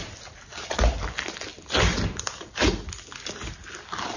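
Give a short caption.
A large mass of orange slime mixed with clay being squished, pressed and stretched by hand, giving irregular runs of wet squelches, pops and crackles as trapped air bursts.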